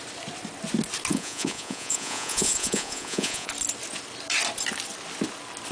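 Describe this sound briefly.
A miniature dachshund puppy and an Australian shepherd–Labrador mix play-wrestling on a carpeted floor: irregular soft thumps and scuffles of paws and bodies.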